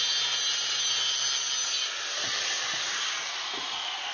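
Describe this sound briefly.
Small angle grinder with a diamond blade cutting through steel-reinforced half-inch hydraulic hose.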